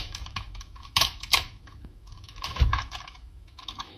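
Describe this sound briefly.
Hard plastic toy parts clicking and clattering as a Power Rangers eagle zord is fitted onto a larger zord as its belt.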